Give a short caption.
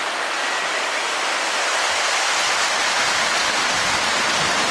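Steady rushing of running water.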